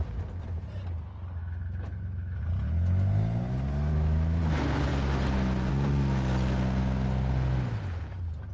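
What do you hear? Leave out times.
Tinger Track TR5 tracked ATV's engine running.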